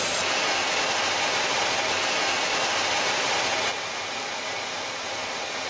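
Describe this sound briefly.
Steady rushing hiss of jet flight noise, as heard from an aircraft filming fighter jets in the air.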